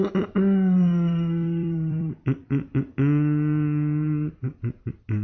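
A man humming a short wordless tune: two long held notes with a few short notes around them, the phrase stepping down in pitch to a lower closing note.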